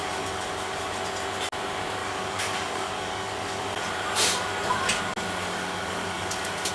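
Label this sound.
mechanical hum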